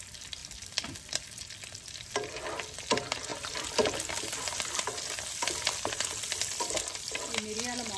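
Cashews and curry leaves frying in hot oil in a nonstick pan: a steady sizzle with many sharp crackles and pops. A wooden spatula stirs through them, adding scrapes and light knocks against the pan.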